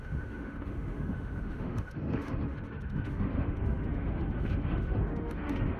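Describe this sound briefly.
Wind buffeting an action camera's microphone and tyres rumbling over dirt singletrack as a mountain bike gets going, getting louder as it gathers speed, with scattered clicks and rattles from the bike.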